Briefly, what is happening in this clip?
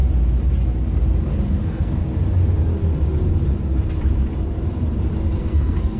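Onboard a Scania N230UD OmniCity double-decker bus with a ZF automatic gearbox: the engine and running gear rumble steadily while the bus is under way. The engine note rises and falls a few times.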